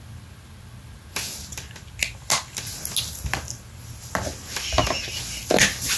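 Dry-erase markers being handled: after a short silence, a string of light, irregular clicks and taps as the brown marker is set down and the black one is picked up and uncapped.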